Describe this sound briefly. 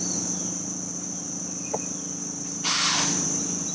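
Steady high-pitched insect chorus.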